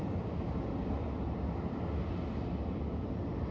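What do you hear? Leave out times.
Boeing 737 jet engines idling on a taxiway: a steady, dense rush of jet noise.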